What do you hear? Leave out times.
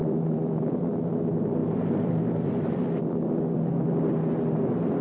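Steady drone of WWII piston-engine fighter aircraft flying in formation, slowly growing louder.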